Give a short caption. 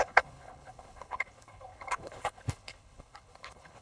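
Irregular light clicks and taps of a portable air compressor's plastic housing and fittings being handled while its back cover is put back on and wires are threaded through it.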